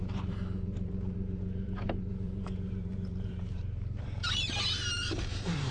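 Nissan Frontier pickup's engine idling with a steady hum. Footsteps crunch on rocky ground, and a brief harsh scraping rustle comes about two-thirds of the way in.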